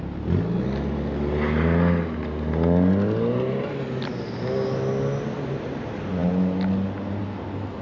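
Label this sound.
vehicle engine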